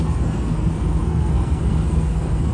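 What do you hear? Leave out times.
Cabin noise inside a Boeing 737-800: the steady low rumble of its CFM56 engines and air conditioning, with a faint steady hum.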